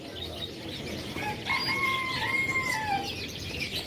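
Many caged canaries chirping and fluttering. About one and a half seconds in, a longer call is held for nearly two seconds, rising at the start and dropping at the end, over the chirping.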